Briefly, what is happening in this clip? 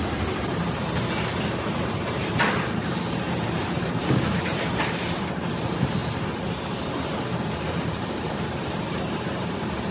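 Compressed-air gravity-feed paint spray gun hissing steadily as it sprays.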